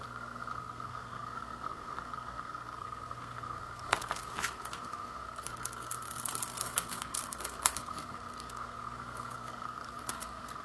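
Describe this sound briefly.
Plastic shrink wrap on a disc case being picked at and torn open, with scattered crackles and small tears.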